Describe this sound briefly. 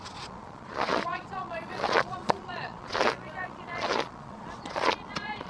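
Cricket-ground ambience from the field microphones: faint distant voices of players and spectators over a steady low hum.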